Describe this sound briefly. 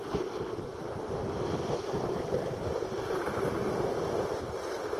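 Choppy sea waves surging and splashing against a stone harbour wall, a steady wash of surf with wind buffeting the microphone.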